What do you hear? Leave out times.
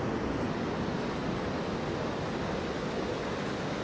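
Steady rushing of a shallow river's rapids, water flowing over rocks.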